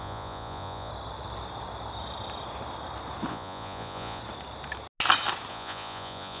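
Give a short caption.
Woodland ambience with insects trilling steadily on one high pitch, broken by a few short, sharp clatters.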